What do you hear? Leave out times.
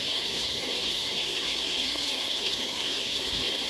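Low, steady rumble of a G-scale model train running along garden track.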